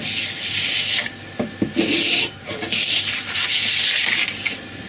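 A sheet of heavy painting paper being slid and turned on a tabletop: three rustling, scraping swipes of paper over the surface, the last the loudest.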